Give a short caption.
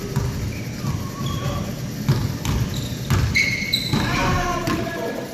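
A basketball is dribbled and bounced on a hardwood gym floor, sounding as a few irregular sharp thuds that echo around the hall.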